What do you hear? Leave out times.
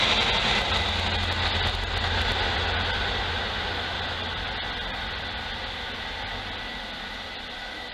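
High Speed Train (Class 43 power cars with Mk3 coaches) passing through a station at speed.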